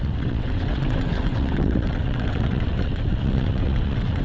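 Wind buffeting the camera microphone, with the tyres rolling over a dirt track, as a mountain bike descends; a steady, dense rushing noise.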